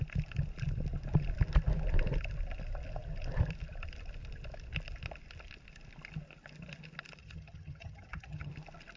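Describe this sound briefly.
Muffled underwater sound of water moving around a submerged camera.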